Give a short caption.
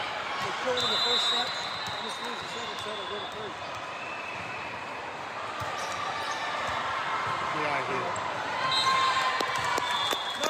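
A volleyball bounced and struck on a hardwood gym court, with short high sneaker squeaks on the floor, over the voices of players and spectators.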